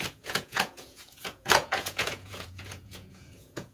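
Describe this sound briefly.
Tarot deck shuffled by hand: a run of quick, irregular card clicks.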